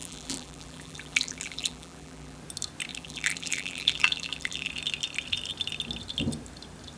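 Melted browned butter poured through a fine mesh strainer into a glass bowl: faint trickling and dripping with many small crackling ticks, busiest from about two and a half to six and a half seconds in. A dull knock comes near the end of the pour.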